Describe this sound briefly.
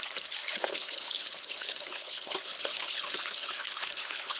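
Water from a garden hose running steadily into a plastic gold pan as hands wash and stir muddy ore in it over a sluice box, a continuous trickle and splash with small clicks mixed in.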